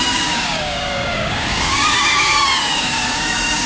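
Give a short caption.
iFlight ProTek35 FPV cinewhoop drone's motors and ducted propellers whining in flight.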